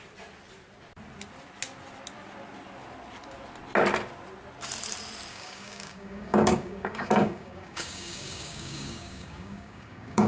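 Steel ball bearings and thin metal rings handled and set down on a wooden board: a handful of sharp metallic clinks and knocks, with two stretches of light scraping between them.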